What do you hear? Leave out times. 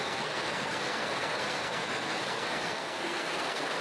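Water rushing over rocks in a small forest waterfall and shallow stream.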